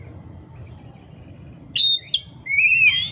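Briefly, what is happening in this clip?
Oriental magpie-robin singing.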